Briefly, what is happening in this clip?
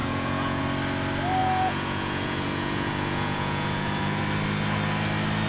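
Porsche GT4 race car's naturally aspirated flat-six, heard from inside the cabin, pulling hard with its note climbing in pitch in long runs.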